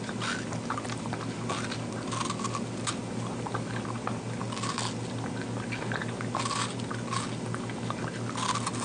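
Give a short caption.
Boston Terrier biting and chewing a slice of watermelon held in someone's hands, with wet crunches of the flesh and rind at irregular intervals. A steady low hum runs underneath.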